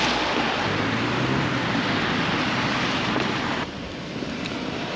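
Steady rushing noise of wind and rain outdoors, with a low steady hum through the middle. The noise drops suddenly in level about four seconds in.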